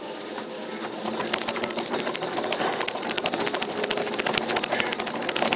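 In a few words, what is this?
exercise machine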